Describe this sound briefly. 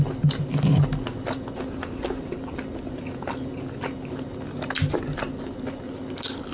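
A person biting and chewing Korean street food close to the microphone.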